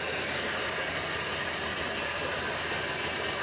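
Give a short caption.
Steady hiss of steam pouring off a large stainless-steel steam vat, an even rushing noise with no change throughout.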